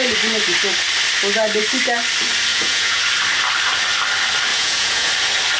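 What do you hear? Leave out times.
Food frying in hot oil in a pan: a steady sizzle, with a few dull knocks along the way.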